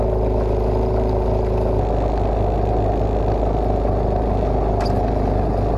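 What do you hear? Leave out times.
Small single-cylinder 5 hp Briggs & Stratton boat motor running steadily at a constant speed, pushing the jon boat across the water.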